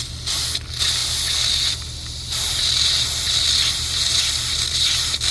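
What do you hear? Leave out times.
Air hissing out through the pressure-relief button on top of a whole-house water filter housing, bleeding trapped air as the newly installed well system fills and pressurizes.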